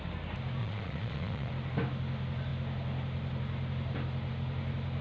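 A steady low motor hum, with one short click about one and a half seconds in.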